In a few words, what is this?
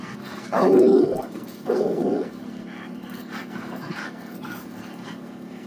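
dog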